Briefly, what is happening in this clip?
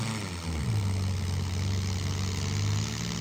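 Engines of several compact demolition derby cars running at once, revving up and falling back again and again as the cars manoeuvre.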